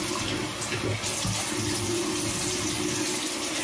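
Bathroom sink faucet running warm water steadily into the basin while it is splashed onto a face by hand.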